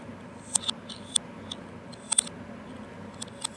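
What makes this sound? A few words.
spoon on glass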